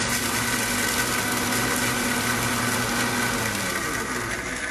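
Electric mixer grinder with a steel jar running at full speed, dry-grinding roasted chana dal with green chillies: a loud, steady motor whine with grinding noise.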